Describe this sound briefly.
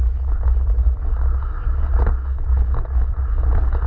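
Mountain bike descending rough dirt singletrack, heard through an action camera's microphone: a steady wind rumble on the microphone with tyre noise and scattered rattling clicks and knocks from the bike over bumps.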